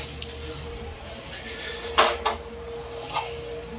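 A few soft clicks and knocks of a metal spatula and cookware being set down, the clearest two close together about halfway through, over a faint steady hum.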